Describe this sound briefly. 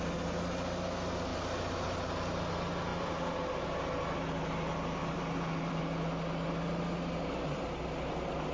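Diesel engine of a Scania coal-hauling truck pulling a double side-dump trailer slowly through mud.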